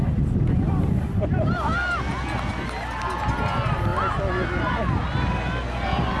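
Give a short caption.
Wind buffeting the microphone.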